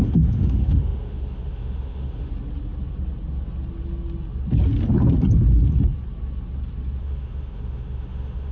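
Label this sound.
windshield wiper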